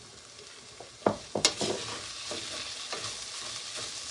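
Chopped red onions in a stainless-steel sauté pan start to sizzle about a second in, as a spoonful of oil goes into the hot pan. A wooden spoon knocks sharply against the pan a few times, then keeps scraping as the onions are stirred over the steady sizzle.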